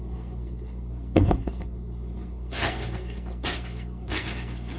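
Mandarin orange being peeled by hand: a low bump about one and a half seconds in, then several short, faint rustling tears of the peel.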